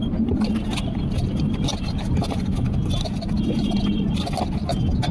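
Hands kneading wheat-flour dough in a steel bowl: irregular soft squelches and small knocks against the bowl, the sharpest about half a second in and near two and a half seconds in, over a steady low rumble.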